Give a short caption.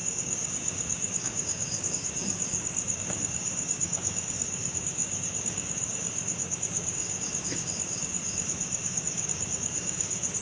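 Crickets trilling steadily at night, faint and unbroken.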